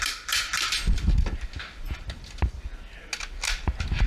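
Airsoft rifle firing about five quick shots, which stop about a second in. Dull knocks and clicks of a hasty magazine change follow, the magazine having run empty.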